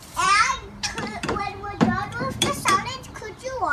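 Young children talking in short, indistinct phrases.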